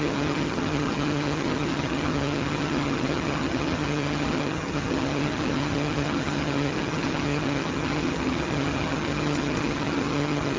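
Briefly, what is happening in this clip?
Steady mechanical hum with an even hiss, unchanging throughout.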